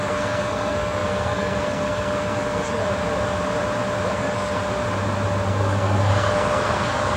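EP1P electric locomotive's cooling blowers running: a steady rushing noise that comes up sharply at the start, with a constant high whine over it and a low hum that swells briefly about five seconds in.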